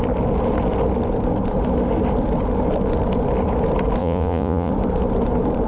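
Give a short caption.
Loud, steady rush of wind on an action camera's microphone, with tyre noise from 700x40C Maxxis Rambler tubeless gravel tyres running fast on a rough gravel road during a downhill.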